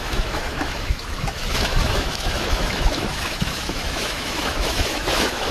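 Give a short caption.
Sea water rushing and splashing along the bow of a small sailboat under way.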